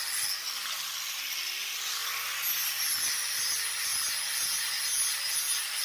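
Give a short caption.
Angle grinder with a flap disc sanding and rounding over the corners of a wooden stick: a steady high motor whine over the rasp of abrasive on wood.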